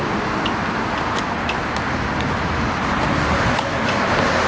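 Steady rushing outdoor background noise, with a few faint light clicks.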